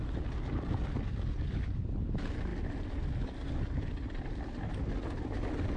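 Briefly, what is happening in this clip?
Mountain bike rolling fast down a trail covered in fallen leaves: a steady rush of wind buffeting the action camera's microphone mixed with the tyres running through the leaf litter.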